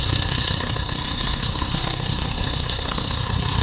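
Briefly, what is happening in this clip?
Outrigger boat's engine running steadily under way, under a steady rushing hiss of water spray and wind.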